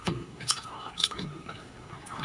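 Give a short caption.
Soft close-up chewing and mouth clicks of someone eating rice and small arbi (taro) curry by hand. Short wet clicks and smacks come irregularly throughout.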